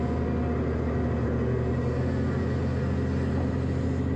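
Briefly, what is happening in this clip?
Hydraulic excavator's diesel engine running steadily, heard up close from the machine itself while it swings and digs. There are a few short knocks from the bucket and rock.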